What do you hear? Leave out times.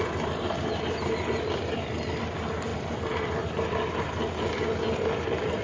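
Tractor engine running steadily under load, driving a PTO implement set fully down into the soil in low gear at 540 economy PTO speed.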